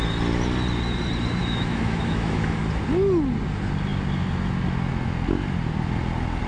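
KTM Duke 390's single-cylinder engine running at a steady cruise under a constant rush of noise. About three seconds in, a short tone rises and falls.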